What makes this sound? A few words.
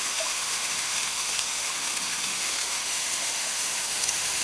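waterfall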